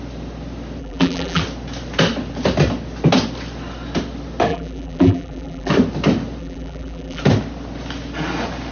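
Food containers knocking and clicking as they are handled and set into an open refrigerator: about a dozen light knocks, irregularly spaced, starting about a second in.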